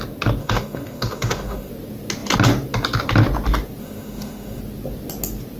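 Computer keyboard typing: a quick run of key clicks, with two louder knocks about two and a half and three and a half seconds in. A few faint clicks follow.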